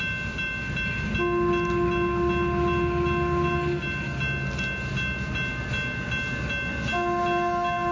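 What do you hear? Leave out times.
Diesel switcher locomotive working at low speed as it pulls a loaded train of bottle cars, its engine rumbling steadily under a continuous high squeal.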